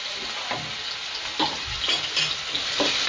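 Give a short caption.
Chopped onion and curry leaves sizzling in hot oil in a non-stick kadai, with a spatula scraping and knocking against the pan as they are stirred. The sizzle is loudest as the onion goes in and eases off gradually as it sautés.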